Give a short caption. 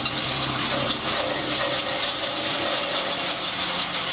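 Multi-functional crusher, belt-driven by an electric motor, running and grinding up tree branches fed into its chute: a steady low hum under loud, dense grinding noise.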